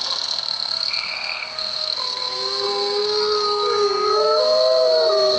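Wolves howling together: long, steady-pitched howls overlap, with more voices joining and growing louder from about halfway through. A steady high insect drone runs underneath.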